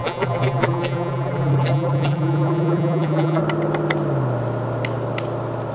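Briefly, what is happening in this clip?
Pileated woodpecker pecking and prying at tree bark: scattered sharp taps in irregular clusters, not a drum roll.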